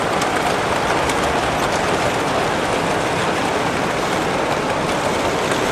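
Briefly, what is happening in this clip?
Steady hubbub of a crowded exhibition hall, an even wash of distant voices and movement with no single sound standing out.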